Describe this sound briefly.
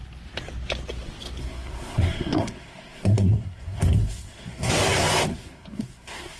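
Gear being handled and set down on a moulded plastic floor.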